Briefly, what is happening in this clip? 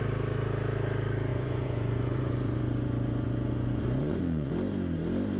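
A 2016 Kawasaki Brute Force 300 ATV's single-cylinder engine idles steadily just after starting.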